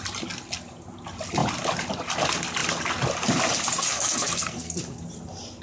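A dog splashing in a plastic kiddie pool, wading and plunging its head and front legs into the water. The splashing is irregular and heaviest in the middle.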